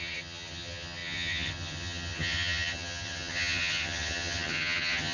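B.F.D. 3 steam locomotive working slowly past, its exhaust beating about once every second and a bit over a low rumble of the running gear. The beats grow louder as it draws near.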